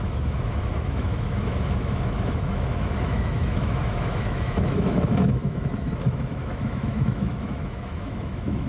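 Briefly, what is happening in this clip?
A car's seatbelt warning chime beeping over and over, which the uploader attributes to a lightning strike, over the steady noise of heavy rain and driving.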